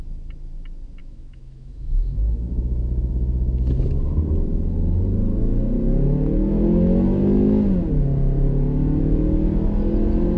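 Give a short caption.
2017 Mazda3's 2.0-litre four-cylinder with six-speed automatic, heard from inside the cabin: a low rumble with the hazard lights ticking.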